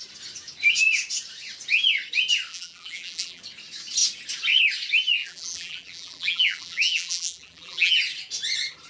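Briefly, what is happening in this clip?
Red-whiskered bulbul mimicking a cockatiel's call.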